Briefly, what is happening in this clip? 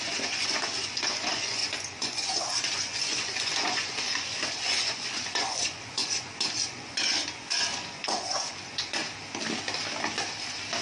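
Spatula scraping and clinking against a stainless steel pan as split chana dal and urad dal are stirred while they fry in hot oil and ghee, with a light sizzle under the irregular scrapes. The dal is being roasted golden for a South Indian tempering.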